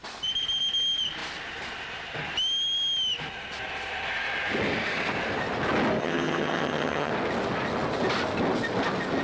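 Steam locomotive whistle giving two short blasts of one high tone, then the locomotive getting under way, its steam and running noise building up from about halfway through.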